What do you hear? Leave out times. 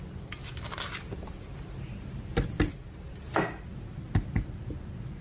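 Chef's knife cutting a green bell pepper on a wooden cutting board. Soft rustling as the pepper is handled comes first.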